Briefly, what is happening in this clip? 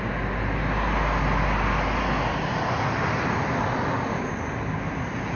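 Steady outdoor background noise, an even hiss with no bird calls.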